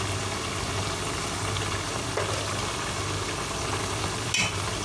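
Steady hiss of milk sauce heating in a saucepan on the stove, with a faint tap about two and a half seconds in and a sharp click near the end.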